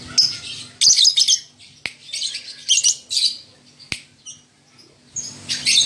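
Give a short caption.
Male blue masked lovebird singing.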